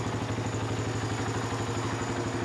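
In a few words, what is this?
motorcycle engine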